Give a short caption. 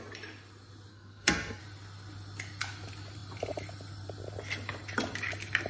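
Eggs cracked one by one on the rim of a non-stick frying pan.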